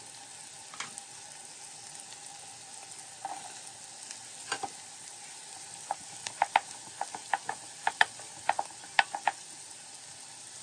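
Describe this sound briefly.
Sliced onions and garlic frying gently in oil in a pan, with a wooden spatula clicking and scraping against the pan in short clusters.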